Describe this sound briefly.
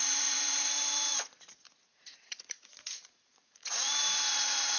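Cordless drill driving a 10-32 tap through the set-screw holes of a drill gearbox housing.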